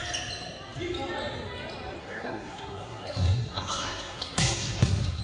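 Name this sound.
volleyball game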